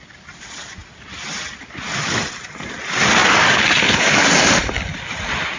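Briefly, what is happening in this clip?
Skis carving over packed snow.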